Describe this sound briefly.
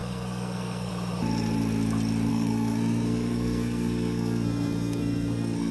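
Satoh S650G tractor's four-cylinder engine running steadily under load as it pulls a disc harrow through dry soil.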